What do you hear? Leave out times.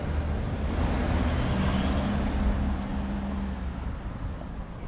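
Road traffic passing on a residential street.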